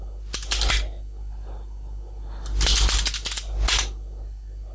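Computer keyboard keys being typed in short bursts: a few keystrokes about a second in, a quick run around three seconds, then a single louder keystroke just before four seconds.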